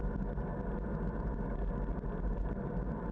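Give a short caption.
Steady, loud wind rumble and rolling noise picked up by a camera mounted on a moving bicycle.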